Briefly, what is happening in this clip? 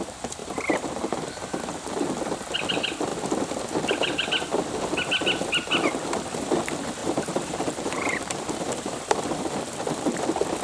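Heavy rain falling steadily on a pond's surface during a thunderstorm.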